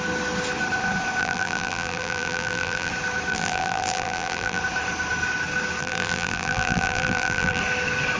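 Automatic wood-turning lathe running: a steady high motor whine comes up quickly just after the start and holds level until it fades near the end, over the rougher low noise of the machine turning a wooden spindle.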